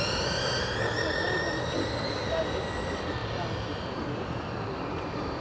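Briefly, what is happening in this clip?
Electric motor and drivetrain of an RC Red Bull RB7 F1 car whining at speed.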